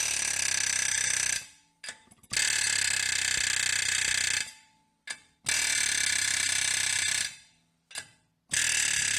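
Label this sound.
air hammer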